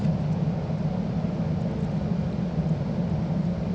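Steady low hum of background room noise.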